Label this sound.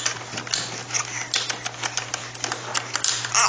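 baby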